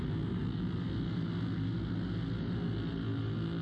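Many racing ATV engines running at once: a loud, steady drone of several overlapping engine pitches, each holding fairly level.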